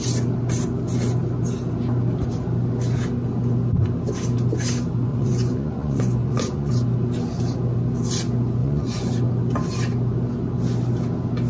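Thick cake batter sliding out of a tilted stainless steel mixing bowl into a tube pan, with many soft short scrapes and plops over a steady low hum. One dull thump about three and a half seconds in.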